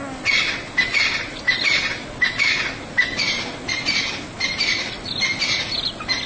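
An animal calling: a rapid series of a dozen or so short, high-pitched calls, about two a second, starting just under half a second in.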